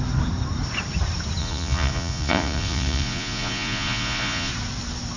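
A lull in a fireworks display: faint low rumble fading out, with one sharp distant pop about halfway through, then near silence.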